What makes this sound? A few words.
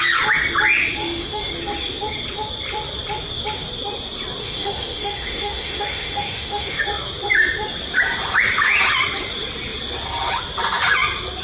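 birds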